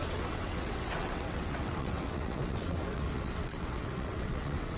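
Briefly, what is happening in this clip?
Steady low rumble of vehicle engines running.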